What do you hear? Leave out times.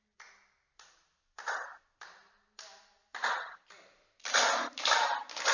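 A group of children and a teacher doing body percussion, clapping hands in rhythm.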